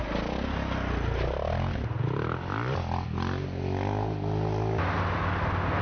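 Husqvarna FE350's single-cylinder four-stroke engine revving up and down as the dirt bike is ridden and jumped. The sound changes abruptly about three and five seconds in.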